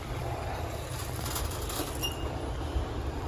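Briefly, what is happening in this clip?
Steady low rumble of a car on the move: road and engine noise, with a few faint clicks.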